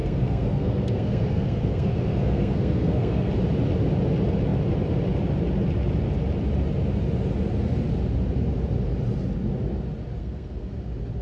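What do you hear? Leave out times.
Automatic car wash air-dryer blowers blowing over the truck, heard from inside the cab.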